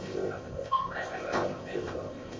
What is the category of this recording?
Soundscapes > Urban